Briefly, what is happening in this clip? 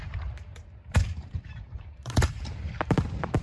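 Professional display fireworks firing from mortar racks: sharp bangs at irregular intervals, some in quick runs of two or three, with stretches of crackling hiss between them.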